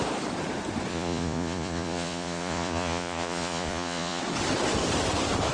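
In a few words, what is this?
ocean waves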